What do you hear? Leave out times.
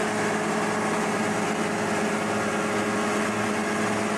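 Tractor diesel engines running in the field.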